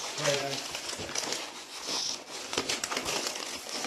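Packaging crinkling and crackling in irregular bursts as hands struggle to get an item open.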